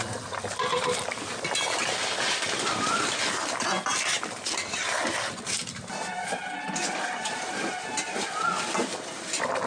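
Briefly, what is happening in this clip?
A long metal ladle stirring fish curry in a two-handled metal kadai, with frequent sharp clinks and knocks against the pan, over the curry sizzling on the fire.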